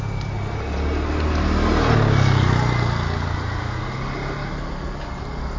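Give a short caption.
A motor vehicle driving past on the road.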